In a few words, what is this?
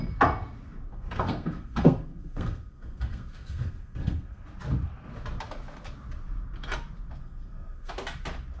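hair dryer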